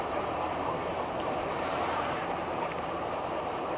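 Steady engine and road noise heard inside the cab of a 1985 Fiat Ducato-based Hobby 600 motorhome cruising at about 74 km/h.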